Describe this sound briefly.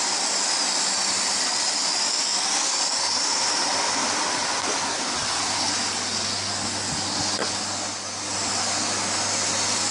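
Lima OO-gauge InterCity 125 model train running round its track: a steady whirr from its small electric motor and wheels on the rails, swelling a little as it passes.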